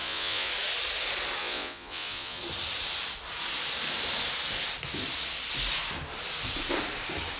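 Long-handled automatic drywall finishing tools, a corner finisher and then a flat box, scraping joint compound onto the drywall: a scraping hiss in several long strokes of a second or two each, with brief breaks between.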